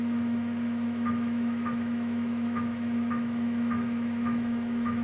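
Steady low machine hum with soft, evenly spaced ticks about twice a second.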